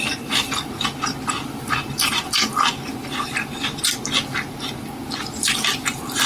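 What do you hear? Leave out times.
Close-miked chewing and wet mouth and lip smacks of someone eating rice, fish and greens, in short irregular clicks over a faint steady hum.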